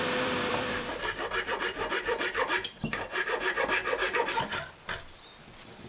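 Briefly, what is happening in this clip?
A workshop machine's steady motor drone with a hum.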